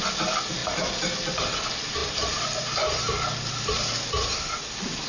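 A whisk stirring and scraping through a butter-and-flour roux in a nonstick frying pan on the stove, with the roux sizzling as it cooks.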